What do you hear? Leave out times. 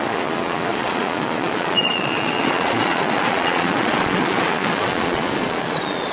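Ocean surf washing in steadily.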